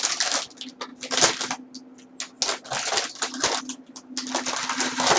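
Shiny anti-static bag crinkling and rustling in irregular bursts as it is handled.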